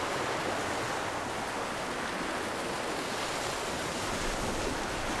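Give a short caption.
Ocean surf.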